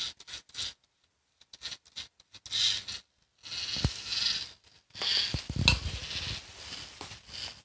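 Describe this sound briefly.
LEGO Mindstorms EV3 servo motors and gear trains whirring in short, rapid bursts back and forth as the self-balancing robot keeps itself upright on its two wheels.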